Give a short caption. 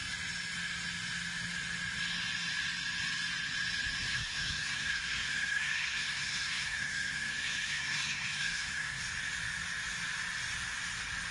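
Bombardier Global Express business jet's two rear-mounted Rolls-Royce BR710 turbofans running at taxi power: a steady high whine over a rushing hiss and a low hum.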